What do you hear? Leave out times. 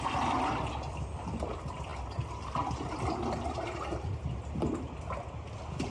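Liquid clay slip poured from a bucket into plaster moulds, over a steady low hum.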